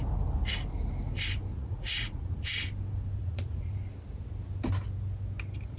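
Four short, breathy puffs of air about two-thirds of a second apart, then a few light clicks as the plastic model parts are handled and fitted together near the end.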